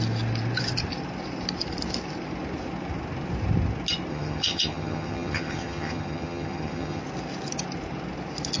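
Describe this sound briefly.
Small hard clicks and taps of plastic charger casings and circuit boards being handled and set down on a cloth-covered table.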